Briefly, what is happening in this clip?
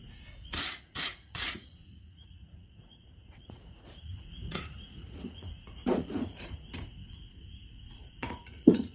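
Blacksmith's 1 kg engineer's hammer striking hot iron on an anvil.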